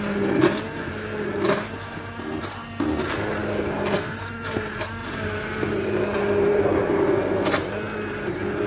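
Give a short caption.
Electric immersion blender running in a pot of chunky potato and broccoli soup, puréeing it smooth: a steady motor hum with frequent short knocks and brief dips in level.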